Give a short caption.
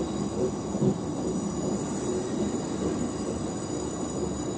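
Class 150 Sprinter diesel multiple unit running, heard from inside the carriage.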